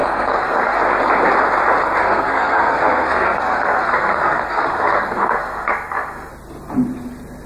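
Audience applauding in a hall, dense steady clapping that tails off about five and a half seconds in.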